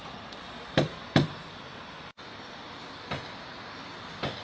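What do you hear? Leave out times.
Caulking in the background of a wooden ship.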